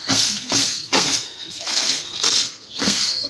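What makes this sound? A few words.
broom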